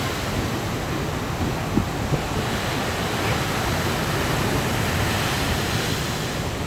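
Surf breaking and washing up a sandy beach: a steady rush of waves, with wind blowing on the microphone.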